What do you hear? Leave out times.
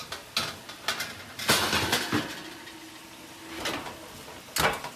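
Thin-sliced steak sizzling in a square frying pan while a spatula stirs it, with small scrapes and taps against the pan.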